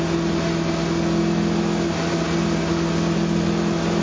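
Lada 2101's four-cylinder engine pulling hard at steady revs, heard from inside the car's cabin.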